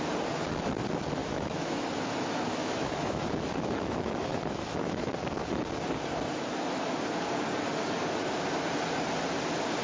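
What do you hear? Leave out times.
Steady drone of a high-speed ferry's Caterpillar 3412E V12 diesels running at cruising speed, mixed with the loud rush of the churning wake and wind.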